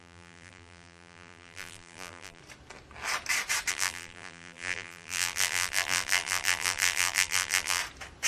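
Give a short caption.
A #400-grit mesh sanding sheet rubbed over an aluminium bottle-can to strip its painted coating, in rapid back-and-forth strokes.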